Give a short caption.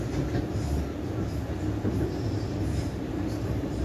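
Siemens Nexas electric suburban train running with a steady low rumble of wheels on track.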